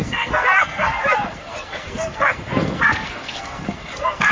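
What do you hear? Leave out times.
A dog barking over and over in short, sharp, high barks, about a dozen of them at uneven intervals, with voices in the background.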